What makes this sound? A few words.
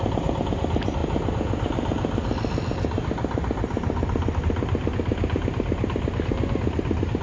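engine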